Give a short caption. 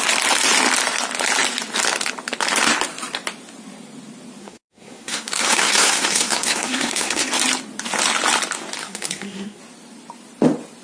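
Plastic wrappers of Indomie instant noodle packets crinkling as they are handled, in two long stretches with a short break between.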